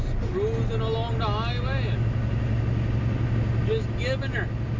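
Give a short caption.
Semi truck's diesel engine and road noise droning steadily inside the cab.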